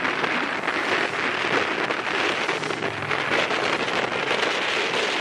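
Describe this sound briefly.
Steady rushing wind noise buffeting the microphone of a moving vehicle, mixed with road noise.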